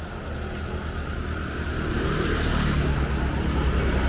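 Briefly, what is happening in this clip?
Street traffic.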